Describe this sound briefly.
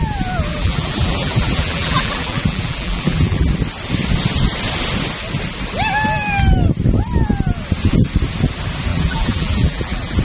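Small waves breaking and washing up a sandy shore.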